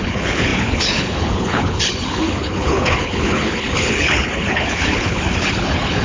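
Covered hopper cars of a freight train rolling past: a steady rumble of steel wheels on rail, broken by a few irregular sharp clanks and clicks.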